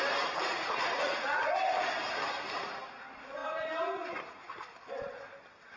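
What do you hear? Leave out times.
Long streams of rapid paintball marker fire ringing in a large hall with a metal roof: three spells that start and stop suddenly.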